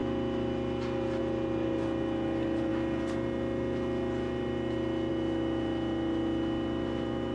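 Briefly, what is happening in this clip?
Steady hum of shop machinery, holding several even tones with no change in pitch, with a few faint clicks and taps.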